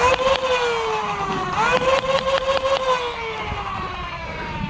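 Flywheel foam-dart blaster's motors whining: they spin up at the start and again just before two seconds in, then slowly wind down. Sharp clicks of darts being fired come over the whine, most in a quick run around two to three seconds in.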